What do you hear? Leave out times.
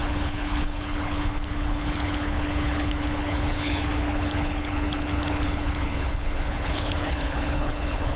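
VIA Rail GE P42DC diesel locomotive approaching at speed with its passenger train: a steady engine drone and low rumble.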